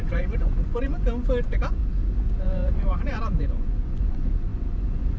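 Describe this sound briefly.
A man talking in short bursts over the steady low rumble of a Mitsubishi Pajero SUV on the move.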